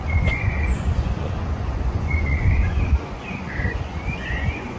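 Birds chirping with short, scattered calls over a low outdoor rumble that drops away about three seconds in.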